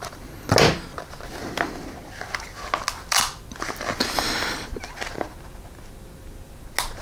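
Scissors snip the edge of TPU-coated packraft fabric with one sharp click about half a second in. Then the stiff coated fabric crinkles and rustles, with a few more clicks, as hands strain to tear it from the cut.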